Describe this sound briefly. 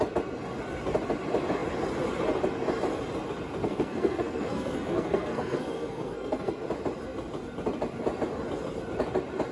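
Taiwan Railways EMU800 electric multiple unit passing at speed over a level crossing.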